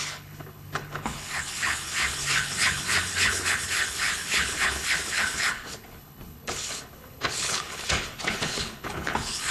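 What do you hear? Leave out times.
Charcoal stick scribbling on paper in quick back-and-forth strokes, in three long spells with short pauses between them. A couple of sharp taps fall between the spells.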